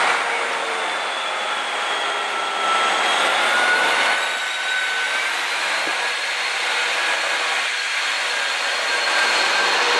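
Class 153 single-car diesel multiple unit running in along the platform, its underfloor diesel engine and transmission giving a steady whine of several tones over a dense rumble. It grows louder near the end as the cab draws level.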